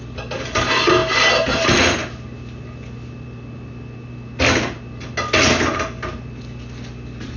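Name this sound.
kitchen tap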